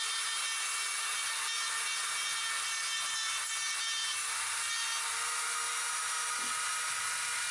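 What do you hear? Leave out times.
Handheld electric rotary grinder running at a steady high whine, its carving bit grinding into the green wood of a ficus trunk to smooth and round a chop wound.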